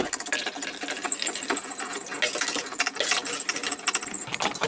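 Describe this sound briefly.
A spoon stirring batter in a stainless steel bowl: quick, irregular clicking and scraping of metal on metal, with a few louder clinks.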